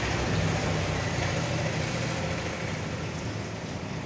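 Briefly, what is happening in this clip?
Large knife chopping through shark meat onto a wooden cutting board.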